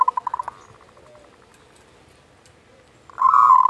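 Zebra dove (perkutut) giving its 'kerot' call twice, about three and a half seconds apart: each a short buzzy note that breaks into a quick stutter as it fades.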